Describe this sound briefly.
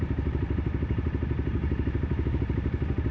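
Trail motorcycle engine running close by, its pitch rising and falling with the throttle a few times.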